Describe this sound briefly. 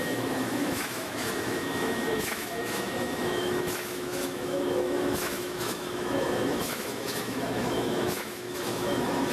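LY 1250 plastic bag-making machine with wicketer running: a steady mechanical hum with a held tone, under frequent sharp clacks from its moving parts.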